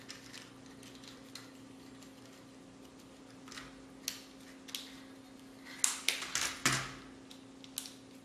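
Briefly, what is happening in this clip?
Soft plastic of a toy RC car body being cut and cracked apart with clippers.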